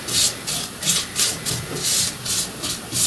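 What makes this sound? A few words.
paintbrush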